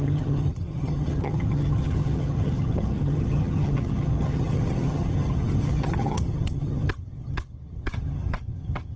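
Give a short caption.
A wooden stake being pounded into packed dirt with a stick.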